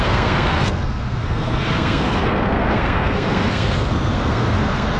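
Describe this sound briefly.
Wind rushing over the microphone of a skydiver descending under an open parachute canopy, a steady low rushing that swells and dips in irregular gusts.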